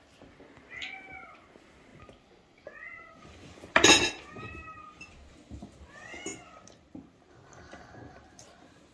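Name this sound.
cat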